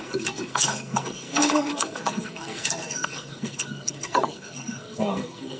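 Irregular small clicks and taps as hands work a bare wire end into a motorcycle's front brake-light switch at the handlebar, about a dozen scattered ticks.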